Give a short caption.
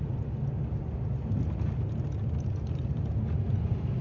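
Car cabin noise while driving: a steady low rumble of engine and tyres on the road, heard from inside the car.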